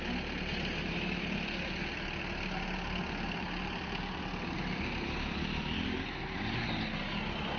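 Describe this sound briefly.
Sonalika DI 750 tractor's diesel engine running steadily as it pulls a trolley loaded with soil.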